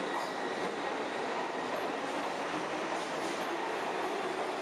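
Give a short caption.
R62A subway train pulling out of the station and passing close by, its wheels running and clattering over the rails in a loud, steady noise.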